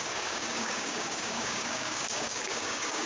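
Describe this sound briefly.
Mountain stream running steadily.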